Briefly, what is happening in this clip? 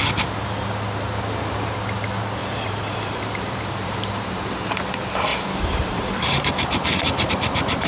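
Insects trilling steadily in the background, a continuous high trill with a regular pulsing chirp beneath it. Scattered light clicks and knocks come and go.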